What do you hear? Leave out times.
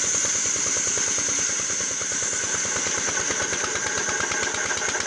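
Engine-driven band sawmill running steadily while its band blade rips a log lengthwise: a constant rapid engine beat under a high, steady blade whine.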